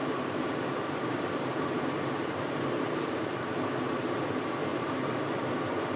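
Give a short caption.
Kitchen range hood exhaust fan running steadily, an even rushing noise with a low hum under it.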